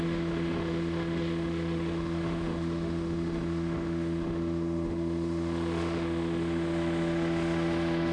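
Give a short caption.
Outboard motor driving an inflatable boat at steady cruising speed.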